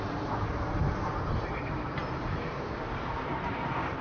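Steady outdoor rumble and hiss, a continuous low drone with no distinct events.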